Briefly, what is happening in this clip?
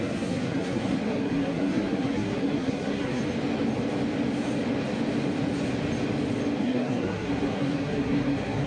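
Sanriku Railway diesel railcar running through a tunnel, heard from the driver's cab: a loud, steady, dense roar of the train on the rails, closed in by the tunnel walls.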